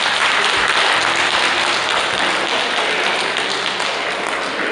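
A crowd clapping, a dense patter of many hands that thins out near the end.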